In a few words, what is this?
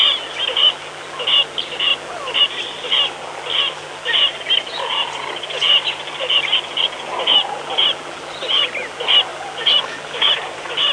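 bird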